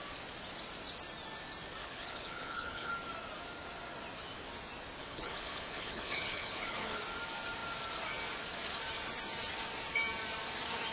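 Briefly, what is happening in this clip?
Nature ambience of birdsong.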